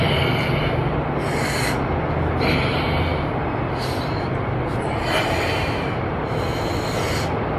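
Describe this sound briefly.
A man breathing hard through a dumbbell set.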